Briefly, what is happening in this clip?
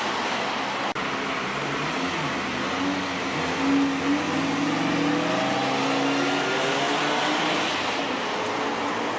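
Lamborghini supercar engine running and revving, pulling away several times with the pitch rising as it accelerates.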